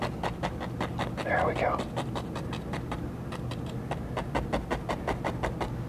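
A stiff bristle brush tapping on a stretched oil-painting canvas in a quick even rhythm, about five soft taps a second.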